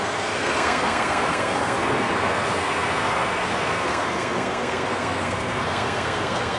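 Double-stack intermodal freight train's well cars rolling over a steel girder overpass: a steady noise of steel wheels on rail, getting slightly louder about half a second in.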